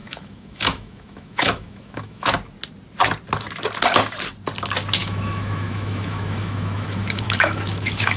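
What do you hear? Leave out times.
Glossy slime being pressed and squished by hand.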